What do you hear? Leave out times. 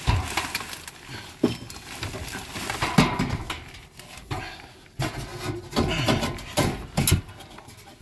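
Irregular knocks, clunks and scraping as the metal housing of a belt-driven whole house fan is handled and shifted into place over its ceiling opening, with rustling in between.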